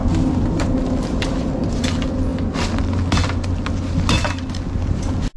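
Footsteps crackling through dry leaf litter, twigs and bamboo stems, with scattered small snaps and two louder sharp cracks about three and four seconds in, over a steady low hum.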